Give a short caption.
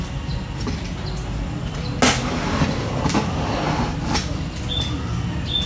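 Hands handling a cardboard shipping box.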